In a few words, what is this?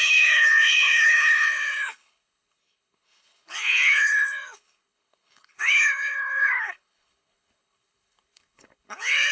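cat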